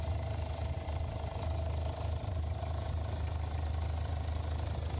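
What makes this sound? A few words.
truck engine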